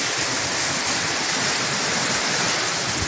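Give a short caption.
Strong wind rushing through palm trees and buffeting the microphone: a steady rushing hiss that grows a little louder.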